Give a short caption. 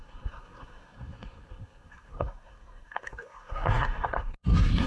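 Water sloshing and splashing around a kayak.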